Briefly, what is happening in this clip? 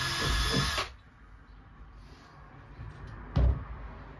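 Cordless drill running steadily, driving screws to fix a plywood lining panel onto a van's sliding door.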